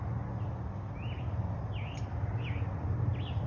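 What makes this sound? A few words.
bird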